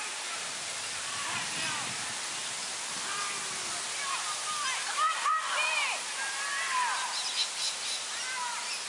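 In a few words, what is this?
crowd shouting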